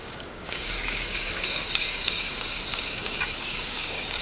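Spinning reel being wound, a faint steady whir with small clicks that starts abruptly less than a second in and keeps going as the line is retrieved.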